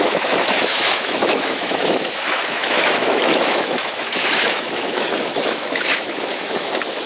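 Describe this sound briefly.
Choppy sea water sloshing and splashing against a small boat, with wind on the microphone.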